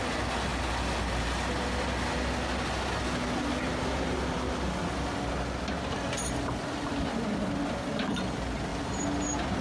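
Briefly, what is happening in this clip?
Caterpillar tracked excavator's diesel engine running steadily as it works, with a humming tone that steps up and down in pitch and scattered sharp knocks and clanks.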